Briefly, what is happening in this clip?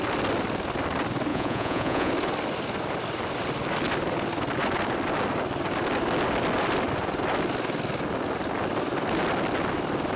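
MH-53 Pave Low heavy helicopter hovering close by: a loud, steady rush of twin turboshaft engines and main rotor, with rotor downwash gusting over the microphone.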